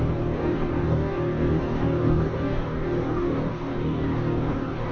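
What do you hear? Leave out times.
Small 6 horsepower four-stroke outboard motor running steadily.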